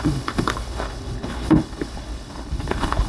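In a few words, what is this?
footsteps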